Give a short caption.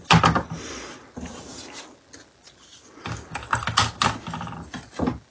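Clear plastic storage boxes and their snap-on lids being handled and set down on a desk: a series of separate clicks, knocks and light rattles.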